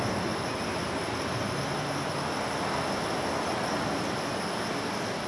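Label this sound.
vehicle noise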